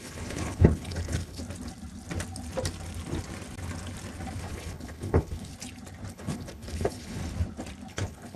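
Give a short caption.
Tap water running into a stainless steel sink over a bunch of mustard greens as they are rinsed by hand. A few sharp knocks sound.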